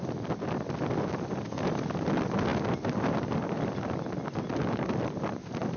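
Strong gusting storm wind buffeting the phone's microphone: a loud, rumbling rush that rises and falls without letup.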